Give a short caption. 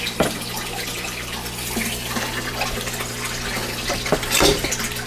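Aquarium filter running on a 225-gallon tank, water trickling and dripping back into the tank from a filter that leaks. A steady low hum runs under scattered clunks and clicks of equipment being handled on the tank.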